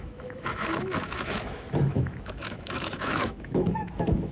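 A tabby cat eating wet food and dry kibble from a clear plastic tub: wet chewing and crunching, with the tub crinkling and knocking as its face pushes into it. There are two short stretches of rustling and a few sharp clicks.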